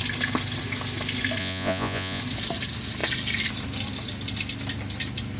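Pieces of boal catfish sizzling steadily as they fry in hot oil in a kadai. A spatula clicks against the pan every so often as the fish is turned.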